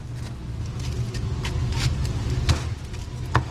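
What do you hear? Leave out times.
Cleaver chopping bone-in fried chicken on a thick wooden chopping block.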